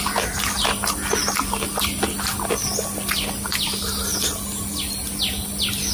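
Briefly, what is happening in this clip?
Small birds chirping over and over, with many short, quickly falling chirps. Soft clicks of a metal spoon and fingers picking through food on a banana leaf come in among them.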